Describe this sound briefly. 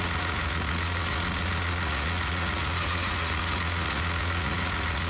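Tractor-mounted NyVraa willow harvester at work cutting and chipping willow: a steady low engine drone under load, with a steady high whine above it.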